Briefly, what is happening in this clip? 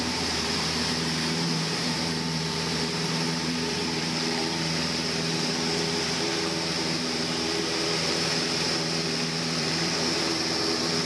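Single-engine light aircraft's piston engine and propeller running at takeoff power, heard from inside the cabin as a loud, steady drone through the takeoff roll and climb-out.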